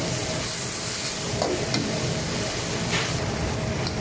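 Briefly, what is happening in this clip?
Chicken sizzling as it is stir-fried in an aluminium wok, with a steel ladle stirring it and now and then scraping or knocking against the pan.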